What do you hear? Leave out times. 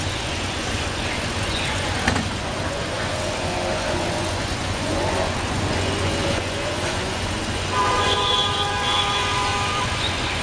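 Steady road and traffic noise heard from inside a car in slow city traffic, with a low engine hum.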